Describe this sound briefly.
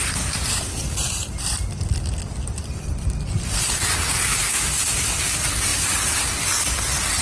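Dry fallen leaves rustling as a dog and an otter scuffle and wrestle on them.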